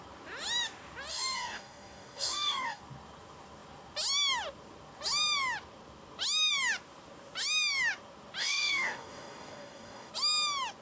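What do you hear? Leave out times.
Very young kitten mewing over and over.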